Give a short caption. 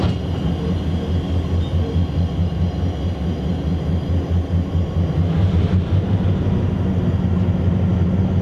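Diesel-hauled train passing on the track.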